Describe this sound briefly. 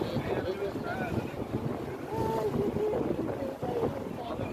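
Wind buffeting the microphone over sea water slapping and splashing against the hull of a small open boat, steady throughout.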